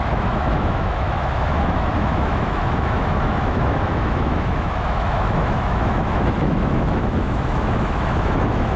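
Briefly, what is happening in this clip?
Steady rush of wind over the microphone on a road bicycle moving at speed, mixed with the noise of car traffic alongside.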